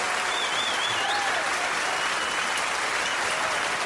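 A large audience clapping and cheering, with a few whistles gliding up and down over the clapping.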